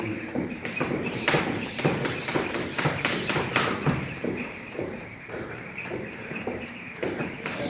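Jump rope doing double-unders on a rubber gym floor: quick, regular slaps of the rope and light landings, a few a second, thinning out briefly after about five seconds.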